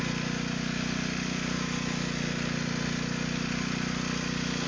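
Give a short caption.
Dayton portable generator's engine running steadily at constant speed.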